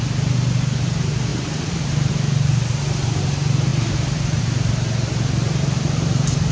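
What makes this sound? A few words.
ambient noise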